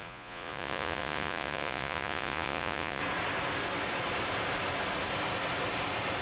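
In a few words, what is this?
air flow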